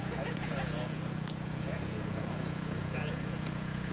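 A few sharp taps of a footbag being kicked in a footbag net rally, over faint chatter of onlookers and a steady low hum.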